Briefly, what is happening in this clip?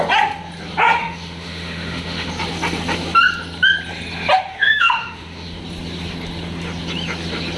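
Dogs barking and yipping.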